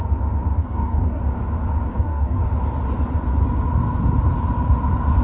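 Distant approaching diesel freight train: a low steady rumble, with a steady high tone above it that grows slightly louder near the end.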